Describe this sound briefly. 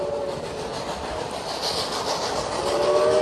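Steam whistle of Reading & Northern 425, a Baldwin 4-6-2 Pacific, sounding a chord of several tones.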